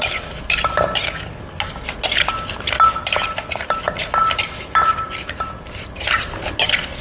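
Wooden pestle pounding in a Thai clay mortar while a metal spoon scrapes and turns the salad against the mortar wall. The knocks and clinks are irregular, several a second, and many carry a short metallic ring.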